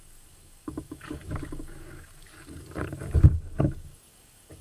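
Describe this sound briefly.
Irregular knocks, bumps and clatter on a plastic fishing kayak's hull as the angler shifts about and handles his rod and gear.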